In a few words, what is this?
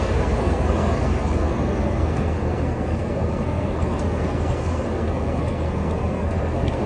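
track loader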